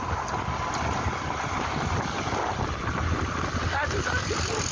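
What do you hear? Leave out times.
Motorcycle engine running and wind buffeting the microphone while riding through street traffic, a steady low rumble throughout.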